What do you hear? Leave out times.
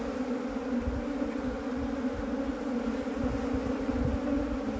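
Honey bees buzzing in a steady, many-voiced hum around an opened hive.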